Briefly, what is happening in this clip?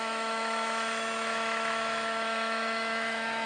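Petrol-engined Vario radio-controlled model of a Robinson R22 helicopter hovering and flying low, its engine and rotors running with a steady note that wavers slightly in pitch.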